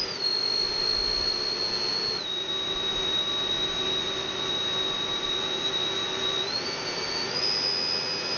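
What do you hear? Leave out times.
The twin Schübeler electric ducted fans of a large RC Boeing 777-9X model running on the test stand: a loud whine over rushing air. The pitch steps up and down several times as the throttle is changed.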